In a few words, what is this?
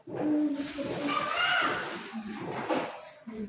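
woman's voice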